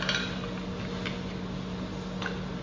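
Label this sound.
spoon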